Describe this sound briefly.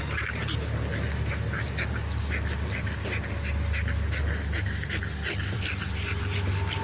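French bulldogs panting as they play, over frequent short crackles of dry leaves and sand.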